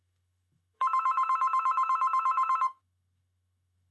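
A telephone ringing once: a fast-pulsing two-tone trill lasting about two seconds, starting about a second in.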